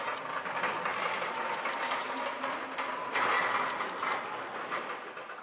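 Linde N20 Li electric pallet truck driving over a rough yard surface: a continuous rattling clatter from its wheels and forks, with a faint steady whine. The sound fades as the truck moves away in the last couple of seconds.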